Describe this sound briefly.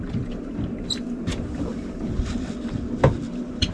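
Boat's outboard motor idling with a steady low hum. Scattered sharp clicks and knocks sound over it.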